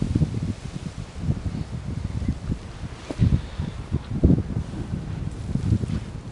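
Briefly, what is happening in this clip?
Wind buffeting the microphone in uneven gusts.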